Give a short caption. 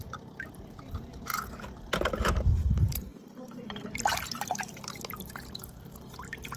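Water splashing and dripping in short, irregular bursts as small toy cars are moved about in it.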